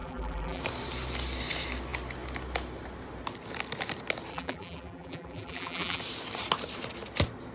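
Loacker Napolitaner wafer packet being torn open by hand, its wrapper crinkling and tearing with scattered crackles, then one sharp knock near the end.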